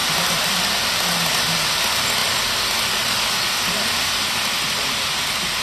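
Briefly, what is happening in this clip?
HO scale model freight train rolling past on the track: a steady noise of the car wheels on the rails, with the hum of the locomotive motors.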